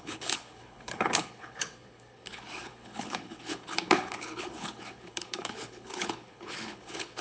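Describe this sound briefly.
Thin plastic water bottle being cut open by hand, the plastic crackling and crinkling in irregular clicks and scrapes.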